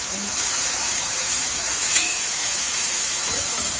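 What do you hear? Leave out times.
Chicken pieces sizzling steadily as they fry in a cast-iron skillet, with a few sharp clicks of metal tongs against the pan as the pieces are turned.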